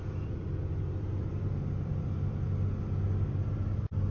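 Truck engine running steadily under way, heard from inside the cab, with a deep, steady drone and road noise. It cuts out for an instant near the end and resumes.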